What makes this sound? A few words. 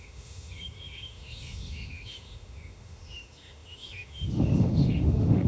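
bird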